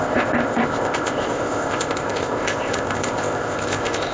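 A bird's three or four short, low calls in quick succession in the first second, over a steady hiss with scattered faint clicks.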